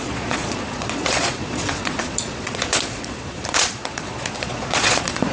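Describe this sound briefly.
Plastic clicking and clacking of a GuoJia Square-1 puzzle being twisted and flipped as it is scrambled: irregular runs of sharp clicks with short pauses between them.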